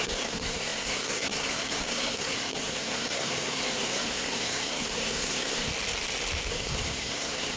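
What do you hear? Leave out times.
Steady rain falling, with scattered single drops ticking sharply over the hiss.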